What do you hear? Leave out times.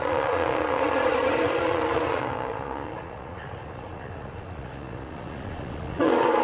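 A VIA Rail GE P42DC locomotive passes at about 68 mph, sounding its horn in long blasts.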